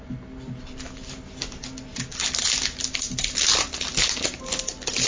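Foil wrapper of a baseball card pack crinkling and tearing as it is pulled open by hand. The crackling starts about one and a half seconds in and is loudest near the end.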